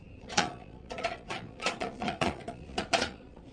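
Metal clinking and clattering as a coiled heating element is worked back into a reflow oven's steel heater chamber by hand: a quick run of a dozen or so sharp knocks between about a half and three and a half seconds in.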